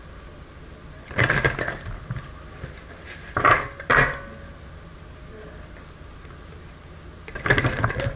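Tarot or oracle cards being shuffled and handled by hand: a few short rustling bursts, with one sharp snap about three and a half seconds in that is the loudest sound.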